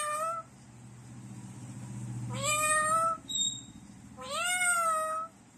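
Black-capped lory giving three drawn-out, cat-like meows about two seconds apart, each sliding up in pitch and then holding. A low hum swells under the second call.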